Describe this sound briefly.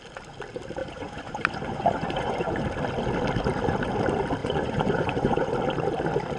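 Scuba diver breathing through a regulator underwater.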